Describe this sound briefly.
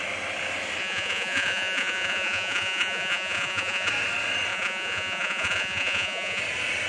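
Corded electric rotary polisher with a foam pad, its motor running with a steady high whine as it buffs car paintwork.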